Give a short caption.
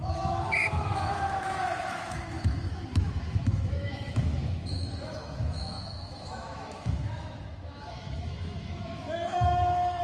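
A basketball being dribbled and bounced on a wooden sports-hall floor during play, echoing in the large hall, with players calling out.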